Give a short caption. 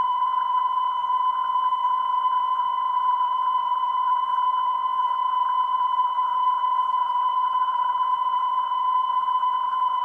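Television test-card tone: a single steady, unbroken high-pitched beep broadcast with the UEIT test card after sign-off, over a light hiss.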